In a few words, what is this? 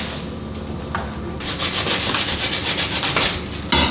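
refrigerator alarm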